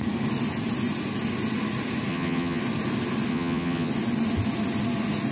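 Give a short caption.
Horizontal band sawmill running, its band blade cutting lengthwise through a large log with a steady hum and hiss.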